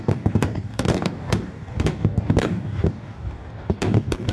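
Fireworks shells bursting in rapid succession: a dense string of sharp bangs and crackles that thins out a little past the middle, then picks up again with more bangs near the end.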